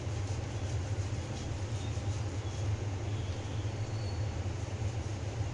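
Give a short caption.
A steady low hum runs throughout, with soft scraping of boiled potato being grated on a stainless-steel box grater.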